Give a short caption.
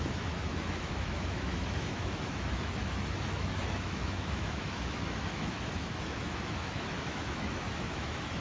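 Steady, loud rushing of a muddy flash flood pouring down a stepped concrete channel, mixed with the tyre hiss of traffic on the wet road beside it.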